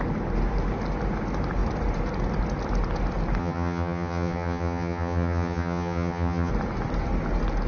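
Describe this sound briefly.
Semiya kesari bubbling in a nonstick kadai: a steady crackle of small pops as the vermicelli cooks down in melted sugar syrup and thickens.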